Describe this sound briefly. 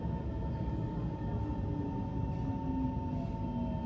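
Kawasaki C151 MRT train heard from inside the carriage as it slows into a station: a steady rumble with a constant whine, and a lower motor tone that steps down in pitch as the train brakes.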